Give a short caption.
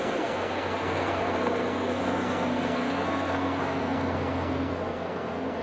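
MBTA Commuter Rail push-pull train of Rotem bilevel coaches and an EMD GP40MC diesel locomotive passing through without stopping.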